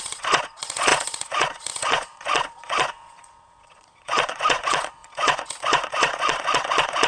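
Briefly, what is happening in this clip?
Airsoft rifle fired in a rapid string of single shots, each a sharp crack.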